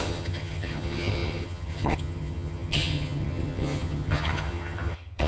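A few light clicks of leather and metal parts being handled on a wooden board, then three quick hammer taps on a leather knife sheath near the end.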